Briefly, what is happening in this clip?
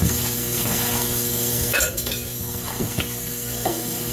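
Dishes being washed by hand in a stainless-steel sink: a pan scrubbed in soapy water, with scattered clinks and knocks of dishes and pans, over a steady hiss.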